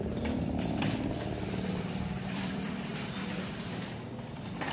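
Shopping trolley being pushed along, its wheels rumbling steadily with a few short rattles and clanks.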